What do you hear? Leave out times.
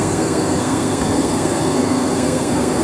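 Steady jet engine noise inside the cabin of a Yakovlev Yak-40, the three engines mounted at the tail.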